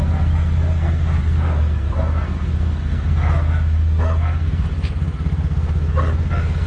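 An engine running steadily at a constant speed, with a dog barking repeatedly over it in short, irregular barks.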